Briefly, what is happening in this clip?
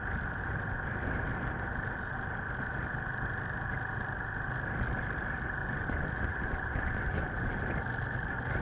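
Motorbike engine running steadily while riding along a road, with road and wind noise, heard from a camera mounted on the moving bike.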